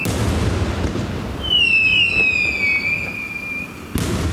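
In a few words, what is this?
fireworks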